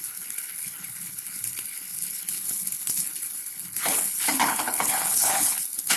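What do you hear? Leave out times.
A chapati sizzling in a lightly oiled pan over a high flame, a steady hiss.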